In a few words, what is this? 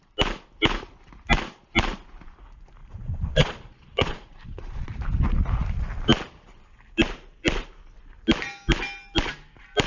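pistol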